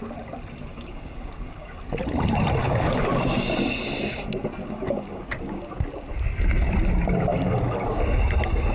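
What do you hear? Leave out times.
Scuba regulator exhalations underwater.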